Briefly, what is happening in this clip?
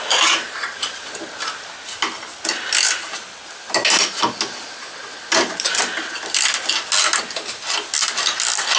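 Half-inch ratcheting wrench clicking rapidly as bolts holding the belt guard are backed out.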